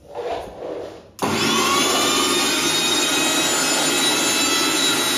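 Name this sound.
mixer grinder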